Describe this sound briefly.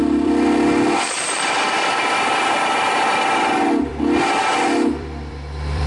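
Illinois Central six-chime steam whistle blown in a series of long, deep chord blasts separated by short breaks.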